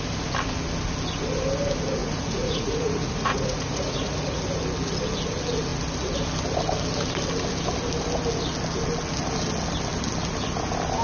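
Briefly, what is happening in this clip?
Puppy playing with toys on gravel over a steady outdoor hiss: scattered small knocks and scuffs.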